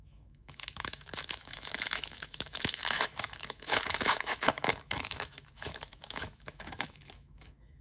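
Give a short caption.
Foil wrapper of an Upper Deck AEW trading card pack being torn open and crinkled.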